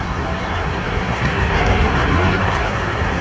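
Lufthansa Airbus A319 jet engines rumbling as the airliner rolls out along the runway after touchdown, a steady roar that swells a little midway. Wind buffets the microphone.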